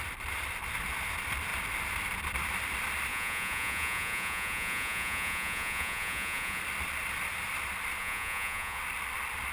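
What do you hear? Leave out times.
A steady rushing noise with a low rumble: wind on the microphone and road noise while moving.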